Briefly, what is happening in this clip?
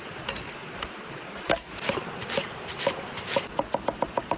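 Heavy cleaver striking a thick wooden cutting board while chopping onion: a few single knocks.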